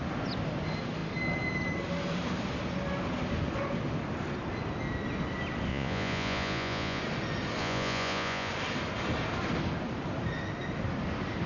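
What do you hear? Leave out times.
Container wagons of a long freight train rolling past in a steady rumble, with faint brief wheel squeals a few times.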